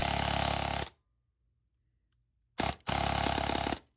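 Airsoft electric gun (AEG) with a brushless motor firing full-auto through a chronograph: a burst of about a second, then a brief short burst and another burst of about a second near the end, each a fast, even mechanical rattle of the gearbox cycling.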